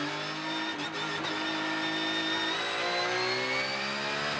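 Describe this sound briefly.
Porsche 911 GT3 Cup (992) race car's 4.0-litre flat-six engine at racing speed, heard from inside the cockpit. Its pitch falls steeply as the car brakes and climbs in steps through gear changes, dropping and rising again several times.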